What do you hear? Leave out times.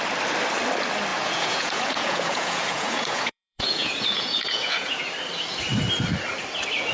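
Steady hiss of a shallow river flowing, with birds chirping.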